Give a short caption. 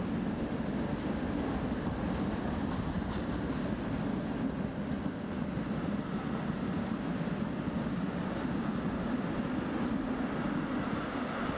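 Freight train of tank wagons passing close by, its steel wheels running on the rails in a loud, steady noise.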